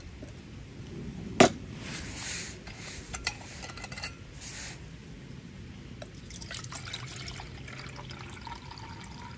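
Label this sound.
pouring water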